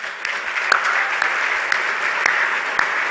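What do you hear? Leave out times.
Audience applause.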